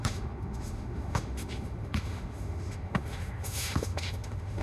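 Basketball bouncing on a concrete court as it is dribbled: five sharp bounces at uneven spacing, about a second apart.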